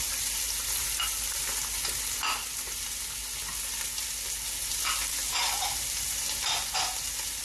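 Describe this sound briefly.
Diced bell peppers frying in hot oil with onion and garlic in a non-stick pan, a steady sizzle as they go in and are stirred.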